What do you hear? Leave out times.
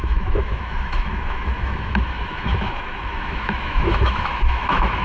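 Motorcycle on the move: wind rumbling on the microphone over steady road hiss.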